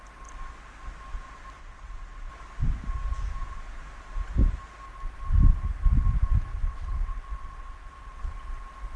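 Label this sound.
handling noise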